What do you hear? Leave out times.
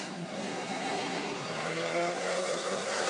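Several classic racing motorcycles passing one after another through a corner, engines revving as they accelerate.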